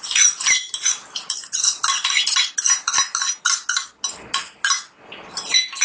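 A metal spoon clinking and scraping rapidly against a steel bowl, several strokes a second, as cream is scooped out into a pan, with a short pause about four and a half seconds in.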